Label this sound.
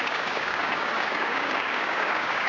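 applause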